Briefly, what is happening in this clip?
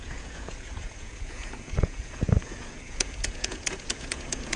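Mountain bike rolling down a dirt singletrack: tyres on the dirt and the bike rattling over bumps, with wind rumbling on the microphone.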